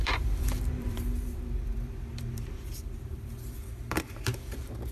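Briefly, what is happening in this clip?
A few sharp, small clicks and taps from a disassembled Samsung Galaxy S4 smartphone, a plastic pry tool and the phone's battery being handled on a desk.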